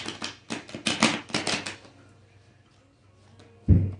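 Tarot cards being shuffled by hand: a rapid run of card flicks and slaps for about two seconds, then a single thump near the end.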